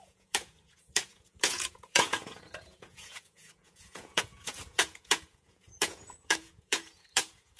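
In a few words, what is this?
knocks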